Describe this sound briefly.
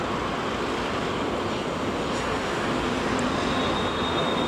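Jet engines of an Airbus A320-family airliner climbing out after takeoff: a loud, steady roar that slowly grows louder.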